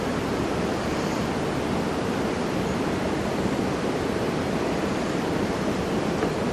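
Steady rushing noise with no pitch, even and unchanging throughout.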